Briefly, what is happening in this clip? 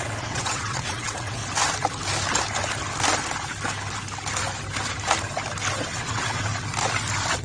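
Dry sand-cement chunk soaking in a tub of water, crackling with many fine clicks as the water gets into it and it breaks up, with water trickling.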